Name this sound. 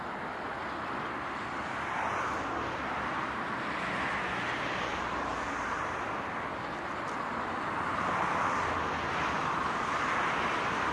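vehicle noise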